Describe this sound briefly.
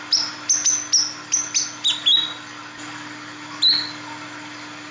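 Female brown-throated sunbird calling: quick clusters of two to six short, sharp, high chirps, each sweeping downward, repeated over and over with short pauses between clusters. A faint steady low hum lies underneath.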